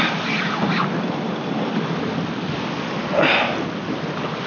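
Sea water washing and splashing around a fishing kayak, with short splashes about a quarter-second in and again about three and a half seconds in.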